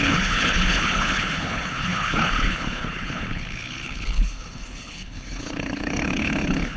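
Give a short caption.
Dirt bike engine, heard from the rider's helmet camera, revving hard along the track and backing off the throttle a few times.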